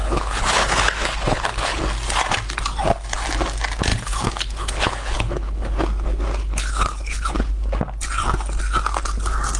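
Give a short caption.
Close-miked chewing of frozen white-and-blue crushed ice: dense, crisp crunches one after another with hardly a pause, over a steady low hum.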